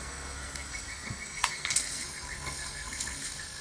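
A bird chirping rapidly in the background over steady outdoor noise, with a low hum that fades out about a second in and two faint clicks.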